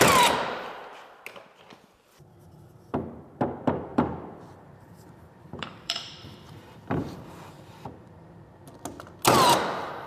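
A cordless finish nailer fires twice, about nine seconds apart, each shot a sharp crack followed by a falling ring, driving nails through wooden door casing. Lighter knocks and taps come in between.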